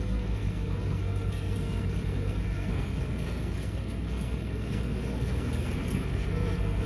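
Diesel engine of heavy earthmoving machinery running steadily with a deep drone. It eases a little midway and builds again near the end.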